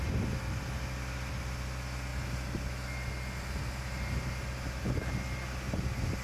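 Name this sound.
boom lift engine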